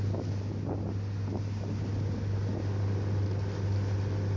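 Motorboat engine running steadily under way, a constant low hum, with wind buffeting the microphone.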